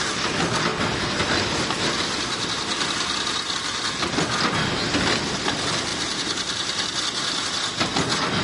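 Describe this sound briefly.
Automatic chain-link fence machine weaving galvanized wire into diamond mesh.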